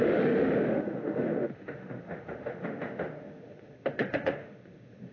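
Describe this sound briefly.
Old black-and-white film soundtrack played back.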